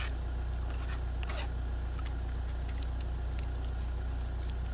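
Steady low drone of an idling engine, with two short scrapes, one near the start and one about one and a half seconds in, and a few light ticks as a knife works on a plastic cutting board and a sauce packet is handled.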